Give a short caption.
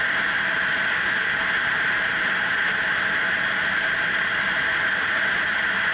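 Kawasaki Ninja 300 parallel-twin engine running at a steady cruising speed, with an even rush of air and road noise over it. The engine note holds the same pitch throughout, with no revving or gear changes.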